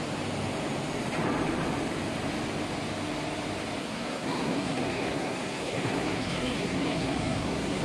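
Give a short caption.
Large CNC milling machine running in a factory hall without cutting: a steady mechanical hum and hiss from its drives.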